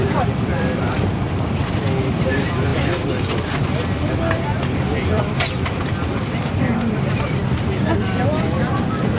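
Steady low hum of an Airbus A340-300's cabin at the gate during boarding, with many passengers talking and a sharp click about five seconds in.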